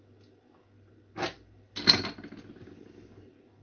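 Metal fluted pastry wheel with a wooden handle set down on a marble counter: a light knock about one and a half seconds in, then a louder metallic clink that rings briefly.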